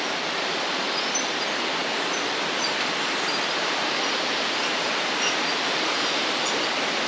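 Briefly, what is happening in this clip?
Steady rush of flowing water.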